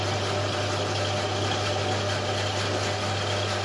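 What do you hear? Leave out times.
Metal lathe starting up and running, its three-jaw chuck spinning while a boring tool cuts a hole through three drawn-steel spacer pieces clamped in the jaws.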